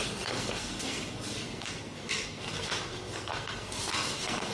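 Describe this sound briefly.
Room ambience with scattered light clicks and knocks.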